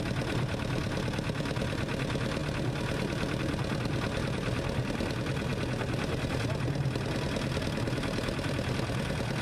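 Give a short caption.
Small narrow-gauge diesel locomotive's engine running steadily as it hauls the train, heard from the carriage directly behind it.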